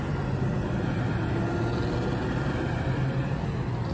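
Vehicles passing close by: a semi-truck and a car, with a steady low engine rumble.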